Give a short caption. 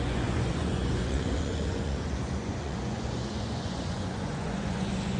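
Car traffic on a rain-soaked, flooded street: a steady wash of tyre and engine noise.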